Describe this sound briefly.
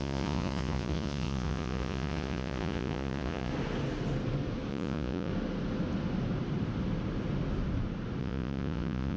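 Car-wash tunnel heard from inside the car.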